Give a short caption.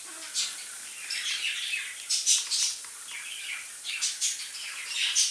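Sliced onions frying in hot oil in a non-stick pan: a steady sizzle with dense, irregular crackles and spitting pops.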